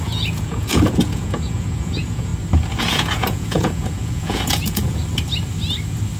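Scattered clicks and knocks, the loudest about half a second in and another near the end, over a low steady rumble, with short high bird chirps now and then.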